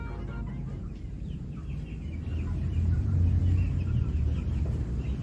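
Native Indonesian kampung chickens clucking, a string of short calls starting about a second in, over a steady low rumble.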